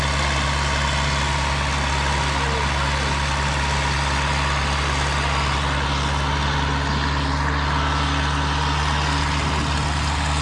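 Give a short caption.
Caterpillar wheel loader's diesel engine running steadily as the loader pushes a trailer across sand.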